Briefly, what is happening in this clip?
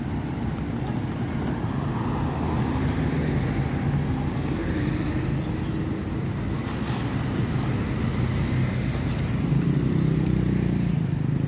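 Road traffic: cars and motorcycles passing on a city road, their engines swelling and fading several times over a steady low rumble.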